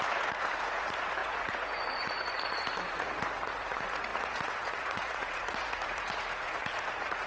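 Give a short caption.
Audience applause in a large hall, breaking out just as the last piano chord dies away and going on at a steady level, with single claps standing out.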